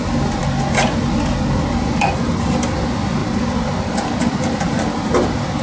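A few sharp clicks and fainter ticks of a hand tool working at the hub of an air-conditioner fan motor's plastic fan blade, the loudest about two seconds in, over a low steady background hum.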